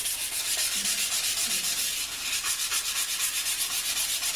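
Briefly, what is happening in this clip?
Sandpaper rubbed by hand over an etched Damascus steel knife blade in quick, even back-and-forth strokes.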